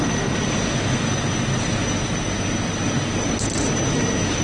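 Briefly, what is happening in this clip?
Steady hum and hiss of machinery running on the tube welding line, with a thin high whine throughout.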